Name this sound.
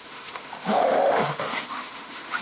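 dog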